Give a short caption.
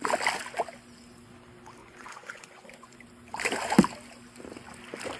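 Largemouth bass thrashing in a landing net at the water's surface.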